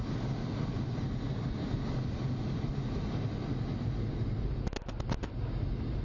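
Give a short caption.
Cockpit noise of a MiG-29 fighter in flight: the steady rush of its twin RD-33 turbofan engines and airflow, with a low steady hum underneath and a few brief swells as it manoeuvres.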